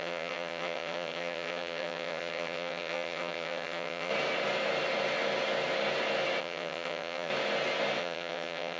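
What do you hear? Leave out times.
Milling machine running steadily: the motor and spindle give a constant, unchanging whine over an even mechanical noise.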